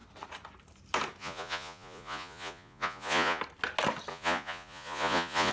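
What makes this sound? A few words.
packaging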